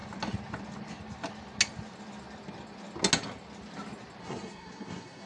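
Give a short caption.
Screwdriver turning the screws of a Whirlpool top-load washer's mechanism mounting.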